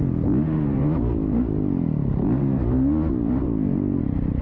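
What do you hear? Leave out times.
Pit bike engine revving under changing throttle, its pitch rising and falling again and again.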